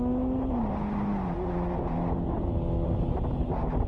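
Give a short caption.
Motorcycle engine pulling hard with its pitch rising.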